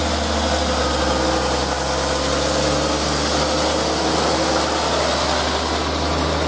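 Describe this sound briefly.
Diesel engine of a FAW JH6 tractor unit pulling a heavily loaded lowbed trailer, a steady low drone.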